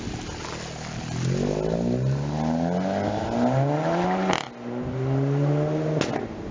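Mk7 Volkswagen Golf GTI's turbocharged four-cylinder, heard through a Borla S-Type exhaust, accelerating hard away. The engine note climbs through the gears, and the pitch drops with a sharp pop at each of two upshifts, the second near the end, before the sound fades into the distance.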